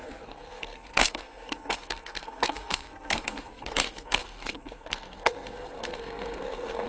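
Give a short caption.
Mountain bike rolling fast over a dirt singletrack, heard up close from the handlebars.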